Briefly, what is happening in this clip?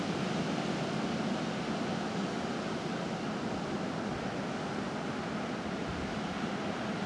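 Ocean surf breaking steadily, with wind on the microphone and a couple of brief low wind thumps.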